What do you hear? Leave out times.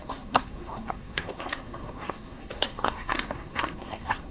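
Close-miked mouth sounds of a person chewing food, with many small wet clicks and smacks.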